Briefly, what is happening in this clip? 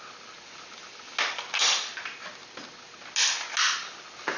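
Small metal hardware (washers, nuts and bolts) clinking and clattering as it is handled, in a dozen or so irregular sharp clicks with a short metallic ring.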